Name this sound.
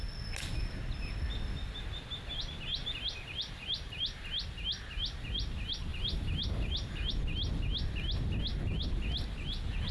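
golf shot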